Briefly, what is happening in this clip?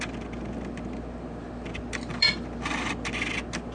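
Soft handling noises as filling is packed into a samosa pastry cone by hand.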